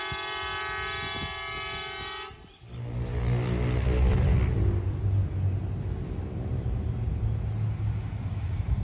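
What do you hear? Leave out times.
Horn of a bus-type rail inspection car sounding three blasts as it approaches.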